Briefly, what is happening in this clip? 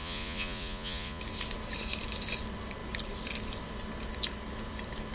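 Close mouth sounds of someone licking and eating a custard-filled sponge cake: small wet clicks and smacks scattered throughout, over a faint steady hum.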